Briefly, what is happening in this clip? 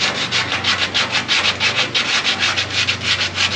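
Hand sanding with a sanding block, rapid back-and-forth strokes scuffing the paint on a car body panel to prepare it for primer.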